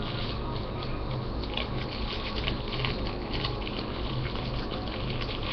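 Hands working macaroni and cheese in a bowl: soft, irregular crackles and small clicks over a steady low hum.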